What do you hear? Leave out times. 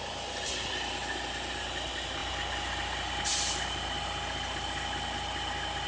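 Semi-truck tractor's diesel engine idling and pulling at low speed while it backs up, with a few short hisses of air from the air brakes.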